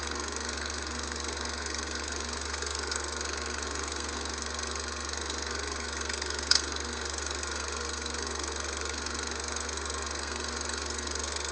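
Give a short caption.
16mm cine film projector running: a steady mechanical whirr over a low hum.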